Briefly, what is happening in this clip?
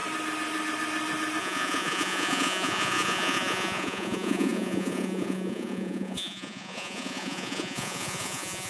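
Cordless drill boring a hole in a car's rear bumper for a parking sensor.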